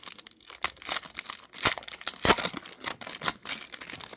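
Foil trading-card pack being torn open and crinkled by hand: an irregular run of crackles, with the loudest tears in the middle.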